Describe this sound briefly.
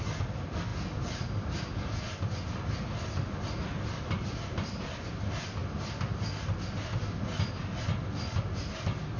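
Large power hammer forging a red-hot steel bar.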